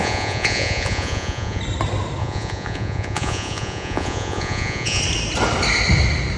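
Badminton rally in a large hall: several sharp racket hits on the shuttlecock, spread a second or so apart, over players' voices, with a loud call near the end.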